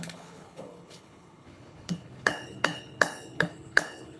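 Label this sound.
hammer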